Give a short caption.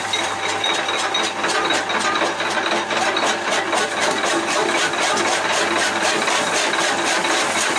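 Electric chaff cutter chopping dried fodder.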